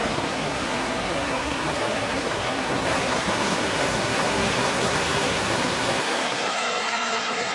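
Waterfall plunging onto boulders: a steady, loud rush of falling water. Its deep rumble drops away about five and a half seconds in.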